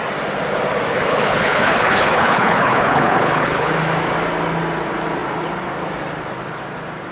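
A vehicle passing by: a rushing noise that builds to its loudest about one and a half to two and a half seconds in, then slowly fades away, with one sharp click near the peak.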